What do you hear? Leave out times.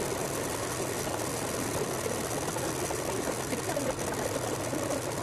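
Metal lathe running steadily, spinning a 4DR5 diesel cylinder head on its faceplate as the cutting tool faces the head's deck surface. The machine and cut make an even, unbroken noise with no change in speed.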